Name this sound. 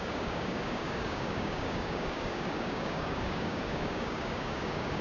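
rushing water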